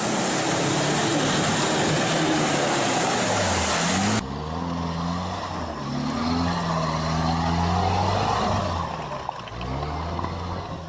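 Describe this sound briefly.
Off-road 4x4 engine revving hard and unevenly as the vehicle ploughs through deep mud and water, with splashing.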